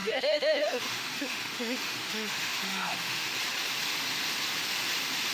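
A vehicle ploughing through deep floodwater, its tyres throwing up spray that rushes and splashes against the body, a steady rushing noise that swells a little toward the end, heard from inside the vehicle.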